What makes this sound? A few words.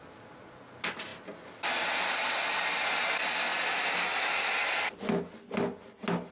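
heat gun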